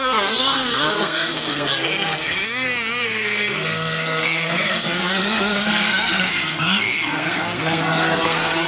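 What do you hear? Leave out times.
Several fifth-scale gas RC buggies racing, their small two-stroke engines revving up and down at different pitches, overlapping.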